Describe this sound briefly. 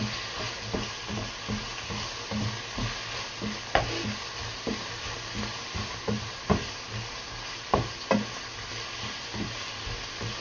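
Wooden spatula stirring prawns and scotch bonnet pepper in a hot non-stick frying pan: a steady sizzle.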